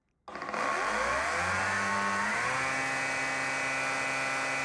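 Greenworks GS110 40V cordless top-handle chainsaw's brushless electric motor triggered about half a second in, spinning up with a rising whine and then running the chain free at full speed with a loud, steady whine, cutting off right at the end.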